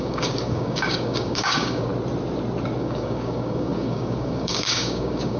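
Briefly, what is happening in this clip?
Boiled blue crab shells being cracked and pulled apart by hand: a few short sharp crackles and snaps.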